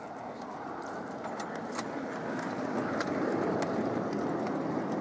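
Ride-on miniature railway train passing close by: wheels rolling on the track, with a scatter of sharp clicks. The sound swells over the first few seconds, then holds loud.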